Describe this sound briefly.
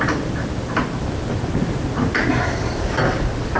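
Scattered small metallic clicks and clinks of hardware handled by feel inside a fiberglass boat's bow: nuts and a backing plate being fitted onto a bow eye's threaded studs.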